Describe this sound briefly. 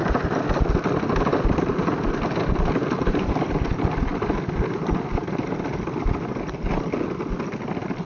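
Wheels of a small wooden dog cart rolling along an asphalt road, a steady rolling noise with many small ticks.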